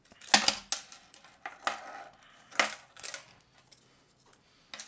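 Clicks and clatter of a hard plastic Raspberry Pi case and small USB receiver sticks being handled on a wooden desk as the case is taken apart. There are several sharp knocks, the loudest about half a second in, with softer handling rustle between them.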